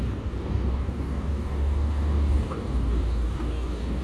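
City street traffic noise: a steady low rumble of road vehicles.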